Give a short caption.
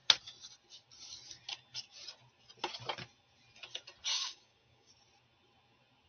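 A bone folder scraping over black cardstock on a cutting mat to burnish it, with sharp clicks and taps as the card is handled.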